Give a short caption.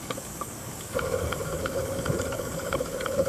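Underwater ambience picked up by a camera beneath the sea: a steady hiss with dense, irregular crackling clicks.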